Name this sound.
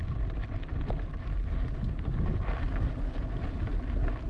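wind noise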